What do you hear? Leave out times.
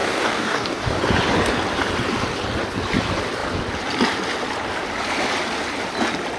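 Small waves washing and splashing against a rocky sandstone shoreline, with a few light knocks now and then.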